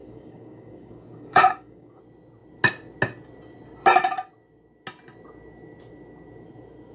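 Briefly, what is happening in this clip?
Metal pan and its engraved lid clanking as they are handled.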